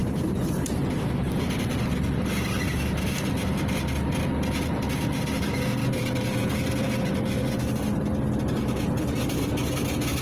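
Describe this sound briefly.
Interior noise of a moving LiAZ 6213.21 articulated city bus: its MAN D0836 six-cylinder diesel engine runs steadily under tyre and road noise.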